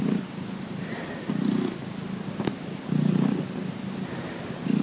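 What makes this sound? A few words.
cat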